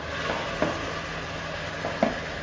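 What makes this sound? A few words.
frying food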